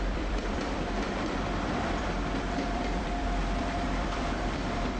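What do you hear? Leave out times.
Birds chirping over a faint low rumble.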